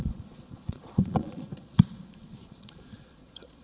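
A handful of low thumps and knocks from a microphone being handled at a lectern, in small clusters near the start and just after a second in, with one sharp knock two seconds in.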